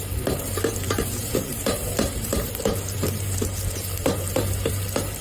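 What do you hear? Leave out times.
A long metal spoon stirring shrimp and vegetables frying in hot oil in an aluminium pot, scraping and clicking against the pot many times over a steady sizzle.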